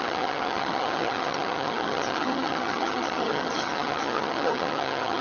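Steady in-cabin noise of a car moving slowly at low speed, its engine and tyres a constant hum, with faint brief snatches of voices in the middle.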